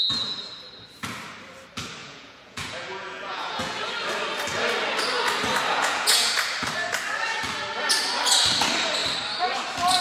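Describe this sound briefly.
Basketball game in a gym: a ball bouncing on the hardwood court among voices calling out.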